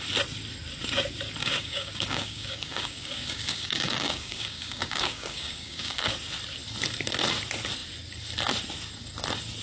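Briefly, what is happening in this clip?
Hand-weeding.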